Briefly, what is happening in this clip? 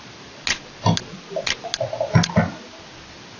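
Computer mouse clicking: sharp single clicks in small clusters as lines are placed on a chart.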